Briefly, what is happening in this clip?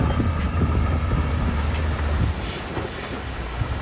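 Heavy diesel earthmoving machinery running under load, with a continuous rattling clatter over the engine.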